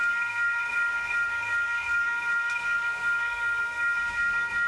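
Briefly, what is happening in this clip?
Freight train horn held on steadily, a chord of several notes sounding without a break and pulsing slightly.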